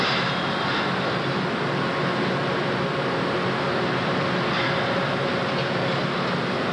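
Long Island Rail Road M1 electric multiple-unit train at a station platform, a steady hum and rumble with a faint constant tone, the cars starting to roll slowly past in the second half.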